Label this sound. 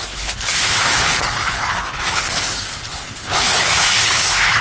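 sponge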